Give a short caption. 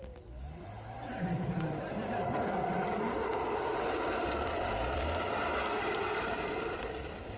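Classic Mini's A-series engine revved hard as the car is driven around in a display on wet tarmac. There are two long loud bursts with the revs rising and falling, and a short lull between them.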